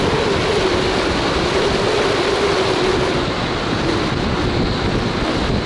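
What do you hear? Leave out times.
Wind buffeting the microphone, with road rush from an electric scooter riding fast on asphalt.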